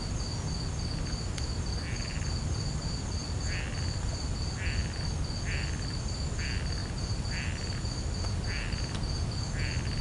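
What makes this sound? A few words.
owl, frog, crickets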